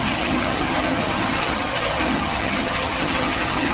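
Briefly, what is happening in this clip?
Loud, steady mechanical running noise from a motor-driven machine.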